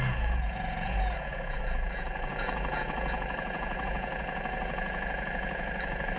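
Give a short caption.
Suzuki DR200's single-cylinder four-stroke engine running under way on a dirt trail, its pitch rising and falling with the throttle, over a heavy low rumble.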